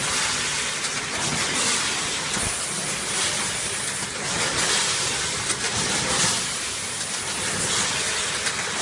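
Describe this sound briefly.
Machinery of a plastic strapping band production line running: a steady hiss.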